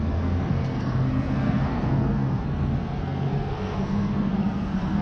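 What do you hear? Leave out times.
Road traffic: cars passing one after another on a wide multi-lane street, a steady wash of tyre and engine noise that swells and fades as they go by.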